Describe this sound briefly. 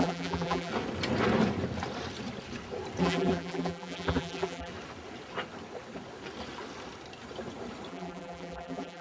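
Water washing and sloshing against a small sailboat's hull as it runs slowly downwind in an old swell, with a few louder surges of wash.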